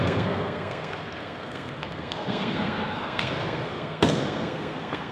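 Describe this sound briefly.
Sharp knocks and thuds from game play during a junior team match: a few separate strikes.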